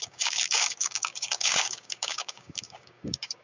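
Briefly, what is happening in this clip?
The foil wrapper of a 2017 Panini Prestige football card pack being torn open and crinkled by hand.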